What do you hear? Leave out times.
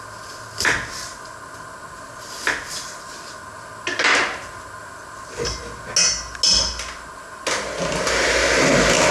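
A few scattered knocks.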